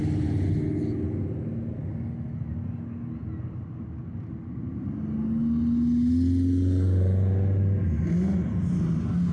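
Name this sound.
car engine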